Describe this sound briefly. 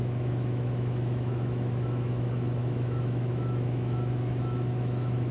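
Hankyu 7000 series electric train running, heard from inside: a steady low hum with rail rumble and a few brief rushes of noise.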